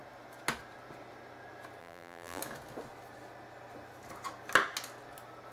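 Scattered sharp clicks and light rustling from the plastic chassis and cable connectors of a Samsung NP355V5C laptop being handled during disassembly. There is a click just under a second in, a brief rustle around the middle, a louder click near five seconds and another near the end.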